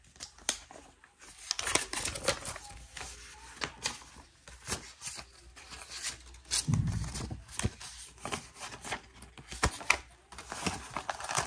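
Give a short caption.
Paper envelopes and banknotes being handled, rustling and crinkling irregularly.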